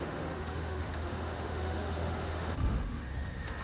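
A motor vehicle running, with steady engine hum and road noise, and a single thump a little before the end.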